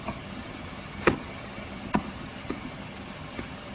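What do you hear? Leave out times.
Irregular sharp clicks and knocks of hard plastic as the moulded seat panel of a ride-on electric toy car is pressed into place and screwed down with a screwdriver. A steady hiss lies underneath.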